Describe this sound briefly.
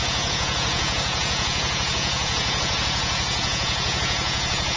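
Band sawmill running steadily while ripping long mahogany timber into boards: a continuous machine hum with a steady high whine from the blade.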